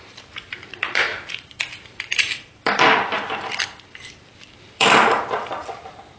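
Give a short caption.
Metal clinks, taps and scrapes as a spanner and gloved hands work on a chrome motorcycle fuel cap, undoing the nut on its inner plate and lifting the plate off.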